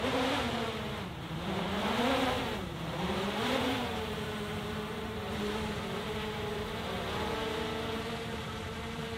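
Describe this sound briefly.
Small quadcopter drone flying overhead, its propellers making a steady buzzing whine.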